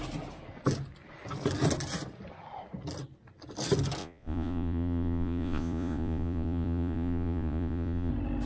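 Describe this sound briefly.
Clunks and scrapes of gear in an aluminum fishing boat.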